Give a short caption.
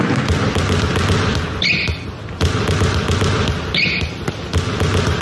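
Basketball bouncing on a hardwood gym floor.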